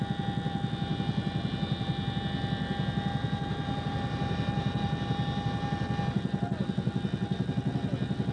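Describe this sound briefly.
CH-47 Chinook helicopter cabin noise in flight with the rear ramp open: the rapid, even beat of the tandem rotors under a steady high transmission whine.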